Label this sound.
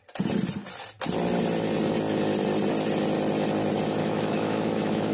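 chainsaw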